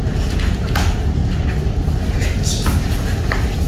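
A few soft thuds and scuffs of feet and bodies on a wooden studio floor as dancers perform a partner lift, over a low steady room hum.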